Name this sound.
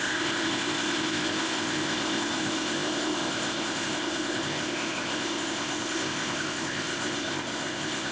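bandsaw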